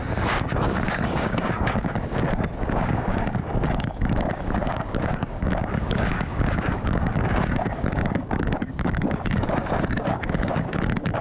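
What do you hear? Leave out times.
Wind buffeting and knocking from an action camera strapped to a bloodhound's back as the dog moves, with frequent sharp knocks over a steady rough rumble.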